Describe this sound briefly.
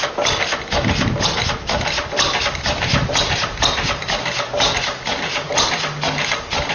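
Vintage single-cylinder Lister petrol/paraffin stationary engines running in turn, each with a steady, even exhaust beat.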